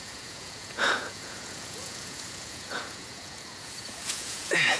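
A man's pained, strained breathing: a gasp about a second in, a fainter one around three seconds, then a louder groan that falls in pitch near the end.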